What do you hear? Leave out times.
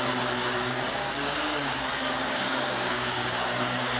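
Hoover upright vacuum cleaner running steadily while it is pushed over a rug, sucking up sand and fine dirt. Its motor hum wavers slightly in pitch as it moves back and forth.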